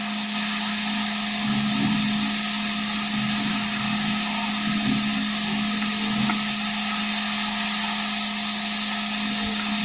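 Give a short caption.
Yihua 858D hot-air rework gun blowing steadily.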